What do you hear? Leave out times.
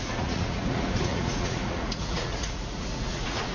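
Carton packing line machinery running, a steady mechanical noise from conveyors and packing mechanisms, with frequent clicks and knocks.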